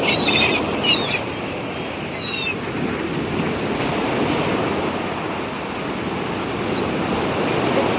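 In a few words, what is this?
ocean waves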